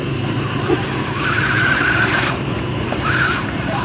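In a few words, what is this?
RC car motor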